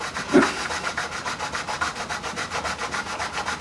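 Cane double reed in a wheeled cradle rubbed back and forth on sandpaper on a flat sanding board: a fast, even scraping of the reed's blades, thinning them toward the point where the reed crows. One brief louder sound comes about half a second in.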